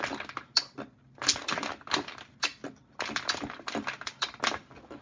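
Thin plastic water bottle crinkling and crackling in a run of irregular sharp clicks as it is squeezed and drunk from.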